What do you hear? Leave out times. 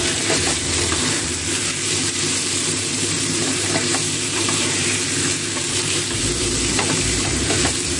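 Cubed pork ribs frying in hot oil in a pan, a steady sizzle, with a wooden spatula stirring and scraping the pieces now and then.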